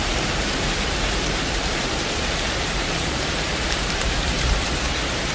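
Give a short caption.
Steady, even rain sound with no change, used as the masking track of a subliminal audio.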